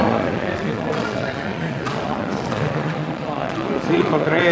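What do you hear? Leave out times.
A frontón ball being hit and bouncing off the walls and floor of an enclosed court during a rally.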